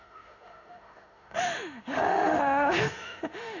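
A woman laughing, starting about one and a half seconds in after a short quiet pause, with breathy drawn-out laughs.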